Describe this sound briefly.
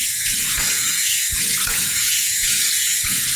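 Tap running steadily into a bathroom wash basin, with irregular splashes and knocks as the stream is broken up through most of it.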